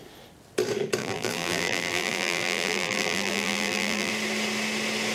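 Countertop blender switching on about half a second in and running steadily with a motor hum, puréeing chunks of carrot, celery and onion in broth into a smooth liquid.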